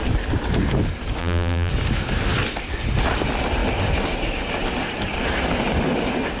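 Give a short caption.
Mountain bike ridden fast down a dirt trail: wind rushing over the microphone, with the tyres rolling over dirt and dry leaves.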